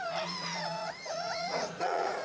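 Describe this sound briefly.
Beagle puppies whining and whimpering in high, wavering cries that slide up and down.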